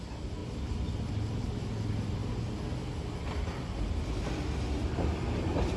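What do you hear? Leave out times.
Hiroshima Electric Railway 650-class tram No. 651 running on street track: a steady low rumble of wheels and motors.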